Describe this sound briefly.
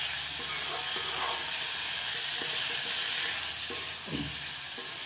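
Cubed potatoes sizzling with onions and ground spices in mustard oil in a metal kadhai over a low gas flame, stirred with a steel slotted spoon that scrapes against the pan.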